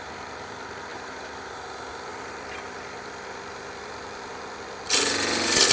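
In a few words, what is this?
wood lathe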